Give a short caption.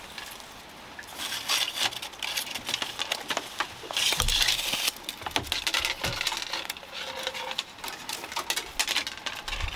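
Thin, dry bamboo strips being split and handled for basket weaving: scratchy crackling and quick clicks coming in clusters.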